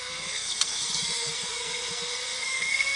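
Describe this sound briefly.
Go-kart running hard around a track, heard from the driver's helmet. Its motor whine climbs in pitch as it speeds up on each straight and falls back for the corners, again and again.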